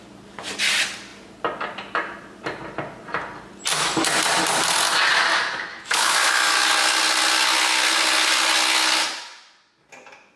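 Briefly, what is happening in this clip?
Cordless drill running under load in two long steady runs.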